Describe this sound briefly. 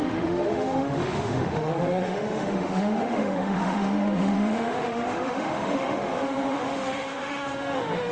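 Several autocross buggy engines racing together on a dirt track, their pitch rising and falling as they rev through gears and corners.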